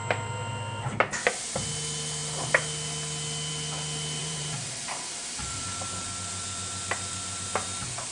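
CNC mill spindle running a spiral-flute tap through holes in a steel part during rigid tapping. The spindle motor's whine stops and starts again at a different pitch every two to three seconds as the tap feeds in, reverses out and moves to the next hole. A few sharp ticks sound along the way.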